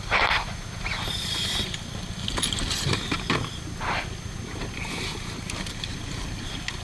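Splashes and knocks as a scuba diver goes over the side of an inflatable boat into the sea, with his gear bumping against the boat. The loudest splash comes about half a second in and more come around two and a half to three and a half seconds in, over a steady low rumble.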